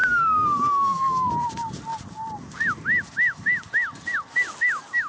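Emergency vehicle siren: one long falling wail, then a run of quick, evenly spaced rise-and-fall whoops, about four a second.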